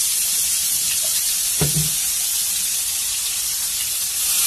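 Wet spice paste sizzling in hot oil in a kadhai, a steady hiss. A brief knock comes about two seconds in, and the sizzle grows louder right at the end as more water from the bowl goes in.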